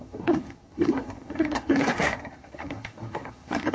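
Hard plastic housing parts of a Numatic Henry vacuum cleaner's motor head being handled and pushed together during reassembly: a run of irregular clicks, knocks and rattles, with a sharp knock near the end.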